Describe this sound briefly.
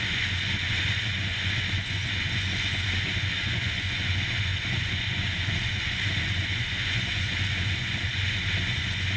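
Royal Enfield Himalayan's single-cylinder engine running steadily at cruising speed, heard from a handlebar-mounted action camera, with wind and road noise over it.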